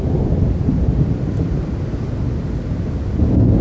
Rue Claude Delaroa, Saint-Étienne, France - St-Etienne - orage d'été
St-Etienne (Loire)
Orage d'été - soir
27 July, ~22:00